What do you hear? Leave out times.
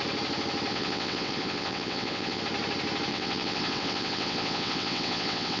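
Engine-driven circular saw bench running steadily, its motor and belt drive making a constant rhythmic drone as planks are fed to the blade.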